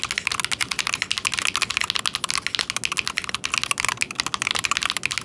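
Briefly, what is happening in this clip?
Fast, continuous typing on Luminkey Magger 68 HE aluminium-cased magnetic-switch keyboards, a dense stream of keystroke clacks.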